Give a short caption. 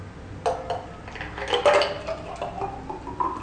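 Watermelon punch poured from a glass jug into a glass jar, the pouring tone rising in pitch as the jar fills. Several sharp glass clinks sound as the glassware is handled and set down on the counter.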